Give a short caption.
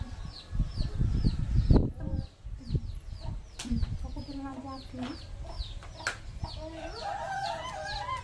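Domestic chickens clucking on and off.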